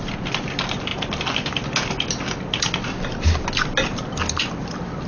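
Typing on a computer keyboard: irregular key clicks, several a second, with a couple of soft knocks about halfway.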